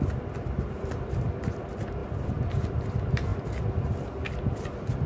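A deck of tarot cards being shuffled by hand: a run of soft, irregular card flicks and slaps.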